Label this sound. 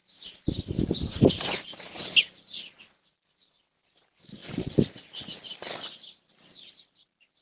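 waxwing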